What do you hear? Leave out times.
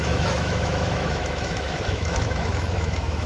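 Auto-rickshaw engine running steadily under way, heard from the open passenger seat with road and traffic noise around it. Short horn toots from nearby traffic come now and then.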